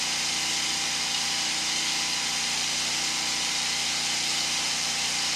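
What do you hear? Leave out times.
Sewer hydro-jetting machine's engine running steadily: a constant hum with a high hiss over it.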